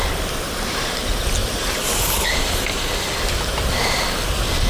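Wind buffeting the microphone, a low rumble that swells and dips, with a few faint ticks.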